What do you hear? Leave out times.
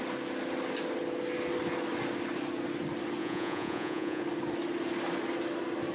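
Aeolian wind harp strings sounding in the wind off the water.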